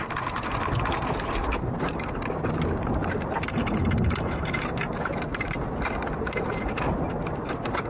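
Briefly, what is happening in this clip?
Light, irregular metallic clicking and tapping of hand tools on the exhaust manifold fasteners: a ratchet and nuts being worked onto the studs.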